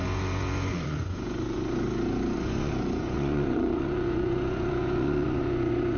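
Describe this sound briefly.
Honda sport ATV's single-cylinder four-stroke engine running under way, its pitch rising and falling with the throttle.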